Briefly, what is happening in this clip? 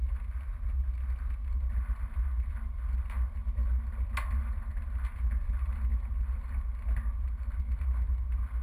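Off-road 4x4 driving along a rough dirt track: a steady, heavy low rumble of engine and road vibration, broken by four short sharp knocks as the vehicle jolts over the ruts.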